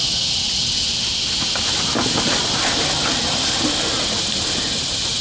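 Steady high-pitched insect chorus, a continuous shrill drone, with a few short sounds of people shuffling about two seconds in as a group sits down on a hard court.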